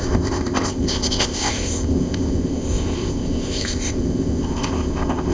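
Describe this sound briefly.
Faber-Castell Black Edition coloured pencil scratching on paper in short, quick, repeated strokes as it works colour in small circles. Faint, over a low steady hum.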